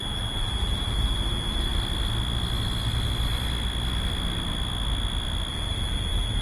Washington DC, K St NW, Electric power transformer
USA, Virginia, Washington DC, Electric power transformer, Buzz, Road traffic, Binaural